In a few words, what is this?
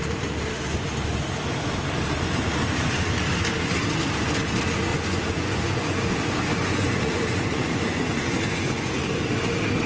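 train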